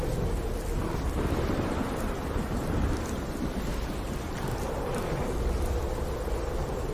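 Thunderstorm: a continuous low rumble of thunder with a steady hiss of rain.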